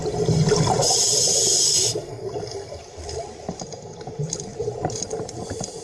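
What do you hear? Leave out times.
Watery underwater ambience full of small crackles and trickles.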